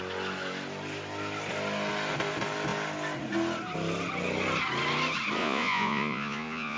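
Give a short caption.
A car engine revving hard, its pitch climbing and dropping again and again, over the hiss of tyres spinning and sliding on snow as a car drifts.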